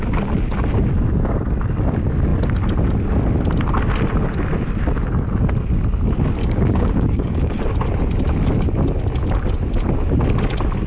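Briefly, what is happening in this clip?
Wind buffeting the microphone of a mountain bike riding fast down a dirt downhill trail, with the tyres rolling over dirt and stones and a constant patter of small knocks and rattles from the bike over the bumps.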